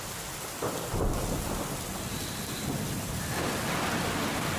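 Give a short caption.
Thunderstorm: steady rain with thunder.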